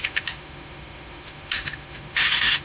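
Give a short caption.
Small metal washers and fasteners clicking and clinking as they are handled and fitted onto a camera mount. The clicks are scattered.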